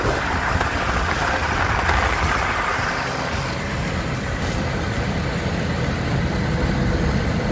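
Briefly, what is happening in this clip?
Car driving at speed on an open road, heard from inside the cabin as a steady rush of road and engine noise.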